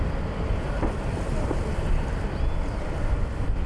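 ATR 72-500 turboprop climbing away after takeoff: its twin Pratt & Whitney PW127 engines and propellers make a steady low noise, mixed with wind buffeting the microphone.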